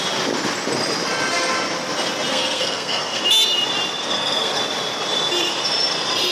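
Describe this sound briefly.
Vehicle horns tooting several times over steady road traffic noise in a busy street.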